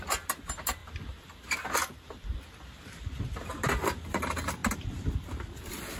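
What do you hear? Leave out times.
Metal tent stakes clinking and clanking as they are gathered and dropped into a metal tool box, in irregular sharp knocks with softer rattling and rustling of rope between.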